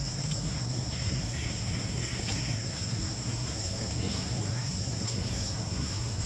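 Steady insect chorus in two high, even tones, over a low rumble, with a few faint clicks.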